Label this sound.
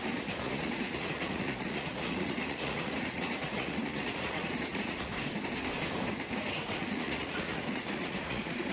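train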